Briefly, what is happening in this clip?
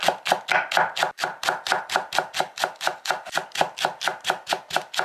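Kitchen food-prep sounds.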